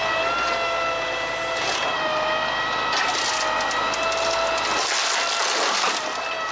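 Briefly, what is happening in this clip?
Truck-mounted crane running, with a steady hydraulic whine that shifts slightly in pitch as the scrap grapple is worked. A few sharp cracks of pallet wood breaking as the grapple's tines bite into the pile.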